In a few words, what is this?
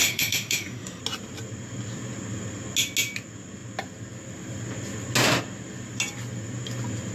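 whisk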